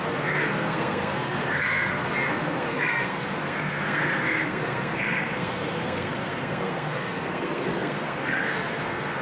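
Crows cawing: a scattered series of short, harsh caws, the loudest about one and a half seconds in, over a steady background hum.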